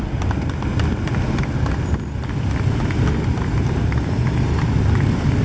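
A procession of police motorcycles rumbling past at low speed, their engines growing louder toward the end as more bikes come near. Scattered hand-clapping from onlookers runs over the engine sound.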